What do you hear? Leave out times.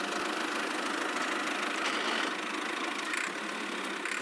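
Miniature tractor's engine running steadily as it drives along.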